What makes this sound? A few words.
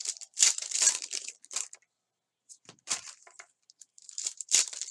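card pack wrapper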